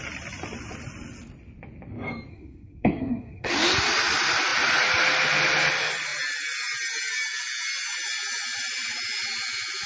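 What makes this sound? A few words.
angle grinder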